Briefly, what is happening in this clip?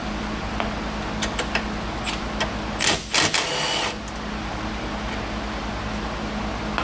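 Metal hand tools and sockets clinking and rattling in scattered bursts.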